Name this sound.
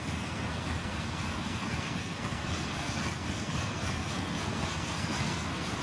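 freight train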